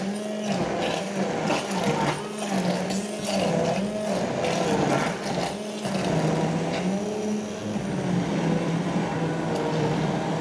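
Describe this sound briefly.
Handheld stick (immersion) blender running in a saucepan, puréeing chillies, onion, garlic and tomato. Its motor pitch repeatedly sags and recovers as it works through the mixture, with clattering and knocking of the blender shaft against the pot and the lid held over it.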